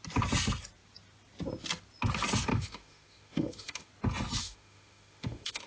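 A clear acrylic-block rubber stamp pressed down onto cardstock on a craft mat again and again, with the card shifted and turned between presses: a series of short knocks and paper rustles about once a second.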